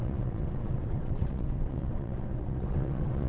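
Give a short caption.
Inside the cab of a DAF XF lorry cruising on a motorway: steady engine and road rumble.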